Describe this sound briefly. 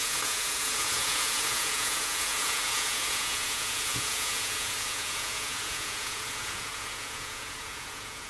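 Minced pork frying in hot olive oil in a frying pan: a steady sizzle, with a few short knocks of a wooden spatula breaking up and turning the meat.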